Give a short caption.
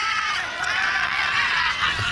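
Several players' voices shouting and calling out across the field during an ultimate frisbee point, overlapping one another.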